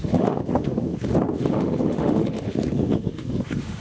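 Wind buffeting the microphone: an irregular low rumble with scattered knocks.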